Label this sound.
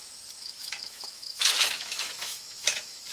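bamboo strips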